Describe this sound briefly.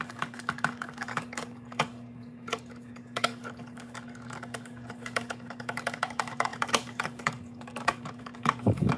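Hand screwdriver driving screws into the plastic body of a Big Mouth Billy Bass singing fish, with clicks and knocks from the plastic back shell being handled and fitted. Irregular runs of small sharp clicks come in spells, over a steady low hum.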